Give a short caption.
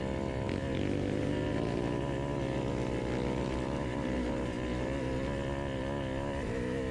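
Dirt bike engine running under way.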